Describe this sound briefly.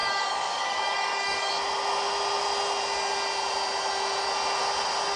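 Porter-Cable Model 100 router motor running at a steady high whine while routing out a hinge mortise in wood through a clamped jig.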